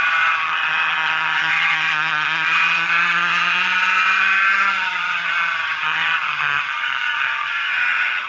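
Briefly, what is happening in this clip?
A pair of West Bend 820 two-stroke kart engines under racing load, the revs climbing on the straights and falling away into the corners.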